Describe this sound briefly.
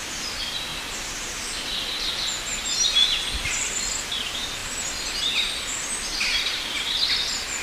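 Small birds chirping and twittering: many short, high calls, some sliding up or down, coming in busy bursts over a faint steady hiss.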